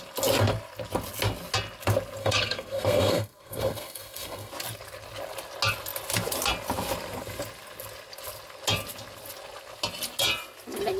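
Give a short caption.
A spoon stirring bitter gourd and beef in a stainless steel pot, with irregular knocks and scrapes against the pot's side and rim.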